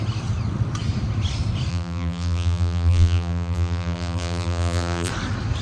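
Birds chirping and calling over a steady low rumble of wind and rolling noise from a moving bicycle.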